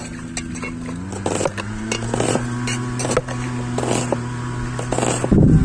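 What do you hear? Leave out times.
Metal cooking pots and utensils clinking and knocking, a string of sharp clinks scattered through the moment.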